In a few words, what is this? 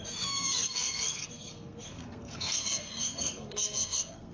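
lorikeet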